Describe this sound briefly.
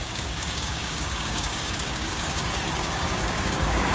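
Thick fish curry simmering in a wide pan, with a slotted spatula moved gently through it.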